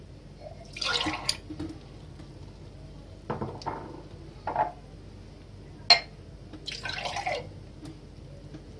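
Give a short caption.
Unripe grape juice (verjuice) poured in two short splashes from one glass tumbler into another, between clinks and knocks of the glasses being handled and set down on a hard countertop.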